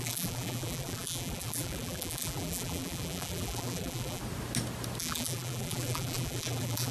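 Sparse light clicks and taps of tools and fingers against an opened iPod Touch's casing and battery, about a dozen scattered irregularly, over a faint steady low hum.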